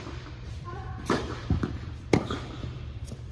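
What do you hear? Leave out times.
Tennis rally on an indoor hard court: sharp racquet strikes and ball bounces, echoing in a large hall, with brief high squeaks from shoes on the court surface.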